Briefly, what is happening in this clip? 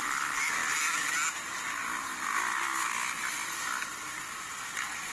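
Racing engine noise from an endurance race.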